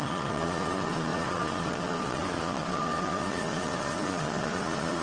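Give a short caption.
CNC milling machine roughing aluminium with a 16 mm four-flute end mill at 12,000 rpm under coolant: a steady cutting noise with thin, steady high tones.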